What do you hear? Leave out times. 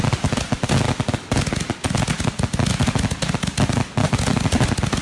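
Ground-level consumer fireworks going off.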